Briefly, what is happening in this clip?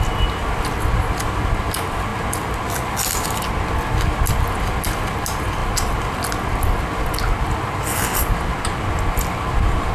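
A person eating rice with dal and fried fish by hand: chewing and wet mouth sounds, with many small clicks scattered throughout, over a steady background hum.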